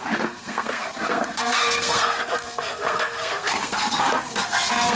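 Curry leaves crackling and sizzling as they drop into hot sesame oil with frying onions in a large brass pot, while a long ladle stirs and clinks against the metal.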